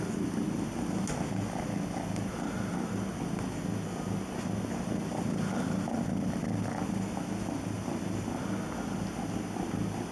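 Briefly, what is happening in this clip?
Kitten purring steadily, a low continuous rumble, while a hand rubs it through a towel, with towel rustling now and then.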